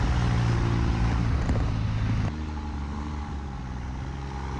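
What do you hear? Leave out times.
Dodge pickup's 24-valve Cummins inline-six turbodiesel pulling a dump trailer up a steep gravel driveway, its note stepping up and down under load.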